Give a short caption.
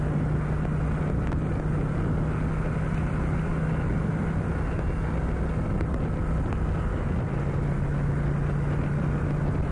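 Ducati Scrambler's air-cooled L-twin engine running steadily at highway cruising speed, with wind rushing over the microphone.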